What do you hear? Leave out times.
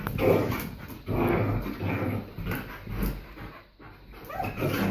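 A greyhound and a black Labrador puppy play-fighting, with irregular bouts of dog vocalising and scuffling on bedding.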